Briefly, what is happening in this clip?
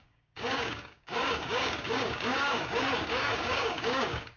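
Hand-held immersion blender puréeing tomato soup in a pot.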